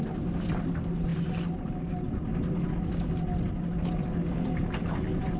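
Outboard motor running steadily, heard from aboard a small aluminium fishing boat, with a few faint crinkles of aluminium foil.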